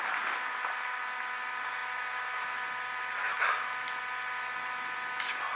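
Steady electrical hum-buzz, with two short faint sounds over it about three and a half and five and a half seconds in.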